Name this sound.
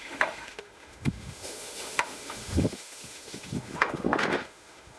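water pouring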